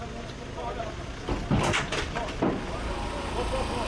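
Heavy wooden furniture being handled and dropped: a cluster of loud knocks and clatter a little under two seconds in, then one sharp knock just after, over a background of people talking.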